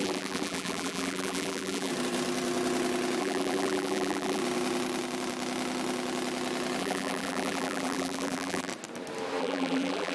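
Classic MV Agusta racing motorcycle engine running loudly at steady revs, holding a constant note. A little over eight and a half seconds in it dips briefly and comes back at a different pitch.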